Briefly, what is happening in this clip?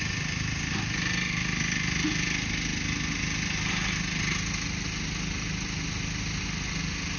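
Wolf WE26 mini excavator's diesel engine running steadily while the operator moves the arm and hydraulic thumb.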